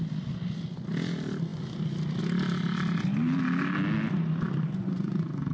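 Motocross dirt bike engine running on the track, revving in repeated surges. Its pitch rises as the rider accelerates about three seconds in.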